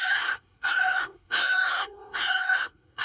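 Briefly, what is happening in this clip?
A hen squawking loudly while held in the hands.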